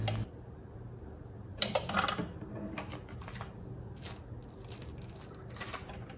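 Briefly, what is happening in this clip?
Impulse heat sealer humming while its heating wire is on.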